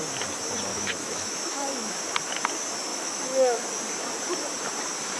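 A steady, high-pitched drone of jungle insects over the even rush of a stream, with a few sharp clicks scattered through it.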